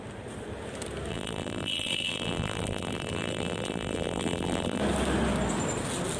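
Street traffic: a short car horn beep about one and a half seconds in, then a car passing close, its noise swelling and fading away.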